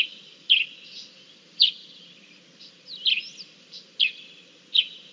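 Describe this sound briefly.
Wild birds calling: short, sharp high chirps that sweep downward.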